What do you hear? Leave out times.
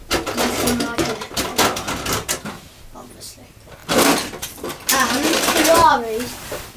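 A child's voice, indistinct and low.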